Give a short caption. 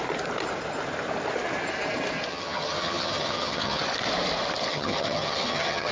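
River water running over rocks, a steady rush that grows louder, with a few sharp clicks and knocks.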